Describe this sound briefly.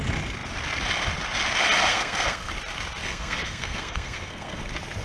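Wind buffeting the microphone while moving fast over groomed snow, with a hiss of sliding on the packed snow that swells and fades a couple of times.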